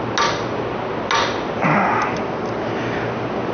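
Two sharp clicks of steel hand tools about a second apart, from a wrench and socket being set on the BMW M62TU V8's exhaust-camshaft sensor-gear nut while the cam is held. A short, softer scuffing noise follows.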